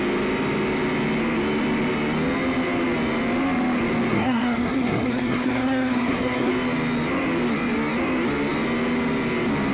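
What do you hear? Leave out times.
A drone's electric motors and propellers buzzing loudly, heard through the drone's own onboard camera. Several pitched tones waver up and down as the motors change speed.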